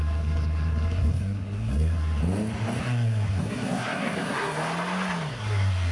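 Car engine running and revving, its pitch rising and falling several times between steadier stretches of drone.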